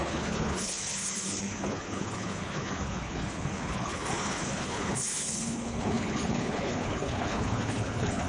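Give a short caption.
Steady, loud mechanical rumble and noise.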